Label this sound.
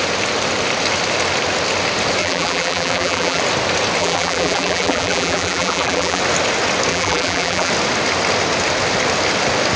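rain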